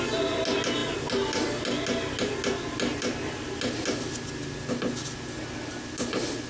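Front-panel push buttons of a MYPIN TA4 PID temperature controller clicking as they are pressed again and again to step the temperature offset setting. About a dozen sharp clicks, some in quick pairs, around three a second at first and then slower, stopping about two-thirds of the way through.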